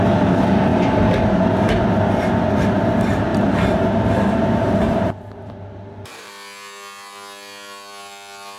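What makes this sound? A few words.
spray gun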